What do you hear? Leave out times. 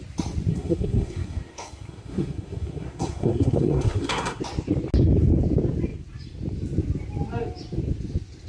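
A metal spoon mixing seasoned minced pork in a bowl, clinking and scraping against the bowl in quick irregular clicks.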